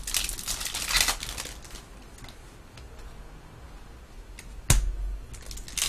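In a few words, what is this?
card pack wrapper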